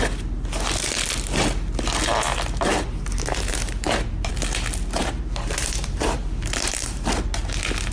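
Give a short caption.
Green foam-bead slime (floam) squeezed and pressed by hand.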